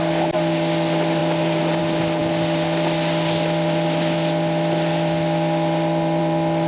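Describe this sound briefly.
Kärcher K5 electric pressure washer running steadily with the trigger held: a constant motor-and-pump hum under the hiss of the water jet spraying onto a golf cart.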